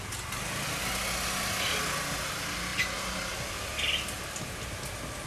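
Steady low rumble of a running engine, like a vehicle idling.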